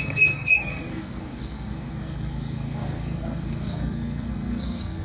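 A bird chirping: a quick run of about six short, high notes in the first second, then a few fainter calls. A low steady hum runs underneath.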